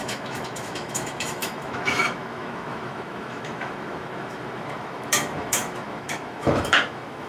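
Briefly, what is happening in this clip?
Clinks, clacks and knocks of aluminium extrusion rails, bolts and a T-handle Allen key being handled and fitted together while a CNC machine's base frame is assembled. The knocks come at irregular intervals.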